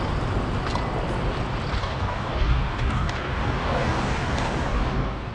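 Outdoor street ambience: a steady hum of road traffic with a low rumble and scattered faint clicks, fading out near the end.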